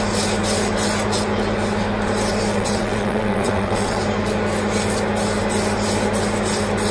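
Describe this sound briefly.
Soft, irregular rubbing and rustling of yarn as it is wound around the fingers for a pom-pom, over a steady low hum.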